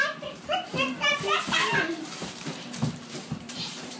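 Young children's high-pitched voices, wordless shouts and squeals of children at play, loudest in the first two seconds, then a few soft knocks near the end.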